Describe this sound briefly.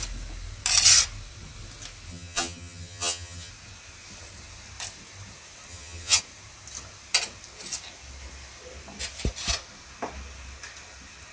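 Metal spoons scraping and clicking against a large metal tray as kashk ash is scooped up and eaten, in irregular, scattered strokes with pauses between.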